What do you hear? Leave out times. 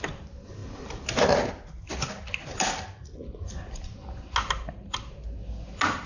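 Toggle switches for an IMSAI front panel being set into their circuit board by hand, one after another: irregular small clicks and clacks of the switch bodies and paddles, with a few louder knocks among them.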